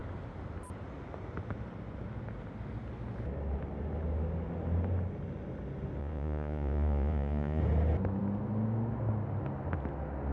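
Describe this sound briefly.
Rainy street: a steady low rumble of road traffic with engine tones.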